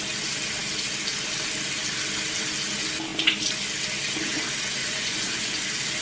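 Bathroom sink tap running steadily, water pouring into the basin.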